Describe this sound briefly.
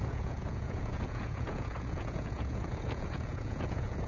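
A vehicle running steadily: a continuous low rumble with wind noise and scattered small knocks, as on a moving ride.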